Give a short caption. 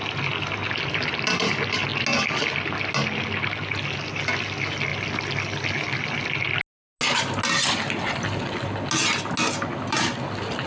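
Metal spatula stirring food in a stainless steel wok, scraping and clinking against the pan over and over, over a steady simmering sizzle.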